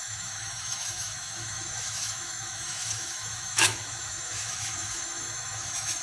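Onion being sliced by hand with a knife over a frying pan, pieces dropping into the pan: a few soft crisp cuts and one sharp click about three and a half seconds in, over a faint steady hiss.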